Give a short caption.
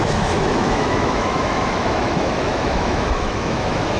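Loud, steady rush of water around a slide raft as it runs out at the bottom of a tube water slide, with faint voices in the background.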